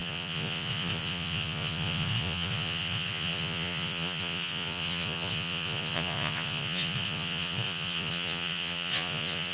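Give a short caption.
Night campsite ambience.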